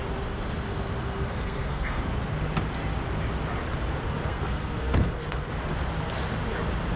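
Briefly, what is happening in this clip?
Steady road-traffic rumble.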